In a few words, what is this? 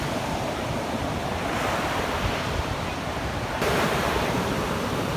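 ocean waves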